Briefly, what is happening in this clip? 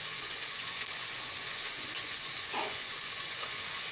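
Onion wedges sizzling in hot ghee in a pressure cooker, a steady frying hiss.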